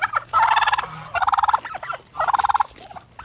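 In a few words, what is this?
turkey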